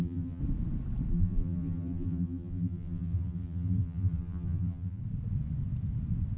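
Wind buffeting the camera's microphone: a steady, unevenly fluctuating low rumble.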